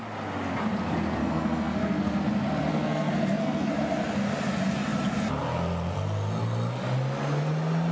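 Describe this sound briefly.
Ferrari supercar engine revving on the street, its pitch climbing and falling several times as the car pulls away.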